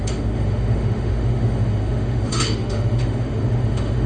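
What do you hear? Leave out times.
A large wrench clinking on the nut of a homemade threaded-rod installer as it is turned a bit at a time and refitted, pressing a harmonic damper onto an LS V8 crankshaft.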